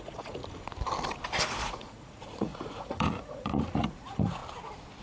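Kayak paddle and plastic sit-on-top kayak being handled at the water's edge: a brief rush of water-like noise about one and a half seconds in, then three sharp knocks of paddle against hull about a second apart.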